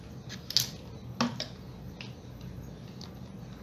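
A few light clicks and taps as small cosmetic boxes are set down and shuffled on a hard tabletop, the sharpest about three-quarters of a second in.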